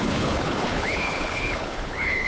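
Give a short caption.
Beach surf washing in steadily.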